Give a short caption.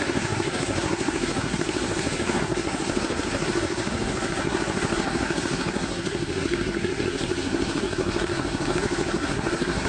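Walk-behind tractor's single-cylinder engine running steadily under way, towing a trailer, with an even rapid pulse.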